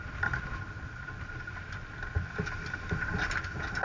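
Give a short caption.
Sailing yacht under way, water rushing and splashing along the hull in a steady wash, with a faint steady high tone underneath.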